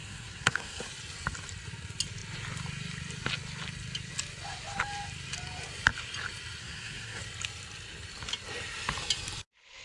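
Batter-coated small shrimp and lòng tông fish with shredded taro deep-frying in hot oil: a steady sizzle with scattered sharp crackling pops. The sizzle breaks off abruptly for a moment near the end, then resumes.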